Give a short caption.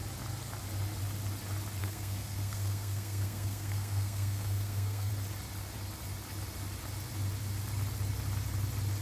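A steady low hum under the soft hiss of pork adobo sauce simmering in a nonstick wok.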